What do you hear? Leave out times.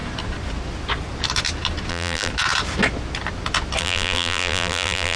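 Small plastic kit parts and screws being handled and worked with a hand tool on a workbench.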